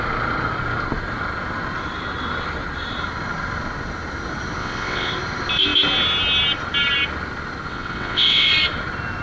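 Motorcycle running at low speed through street traffic, a steady engine and road hum, with several vehicle horn blasts around it: two quick beeps and a longer toot about five and a half seconds in, a short one just after, and a louder half-second blast near the end.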